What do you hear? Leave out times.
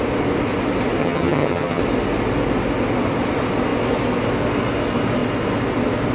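Steady rushing hum of gas stove burners with eggplants roasting directly over the open flames, with a few faint crackles from the charring skins.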